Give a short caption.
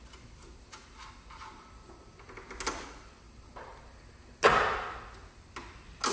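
Open-end wrench and metal brake lines clicking and knocking as the flare-nut fittings are loosened and the lines pulled off an ABS unit.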